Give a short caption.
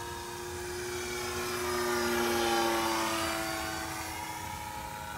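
Radio-controlled Stevens AeroModel X-480 model airplane flying overhead, its motor and propeller giving a steady pitched hum.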